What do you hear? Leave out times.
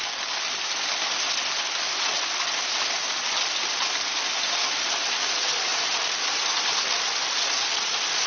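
Hail and heavy rain falling steadily on trees and ground: a dense, even hiss with no letup.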